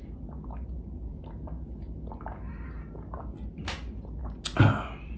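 A person chewing a double cheeseburger, with soft wet smacking and clicking mouth sounds. A brief, louder voiced sound comes near the end.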